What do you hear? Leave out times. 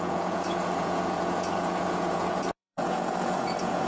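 Rack of laboratory gas-analysis instruments running: a steady machine hum of fans and pumps made of many held tones.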